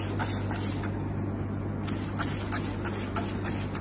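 A few short spritzes from a hand-pump trigger spray bottle over a steady low hum.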